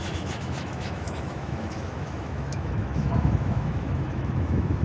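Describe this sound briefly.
Wind buffeting the microphone, a low rumble that swells and fades in gusts.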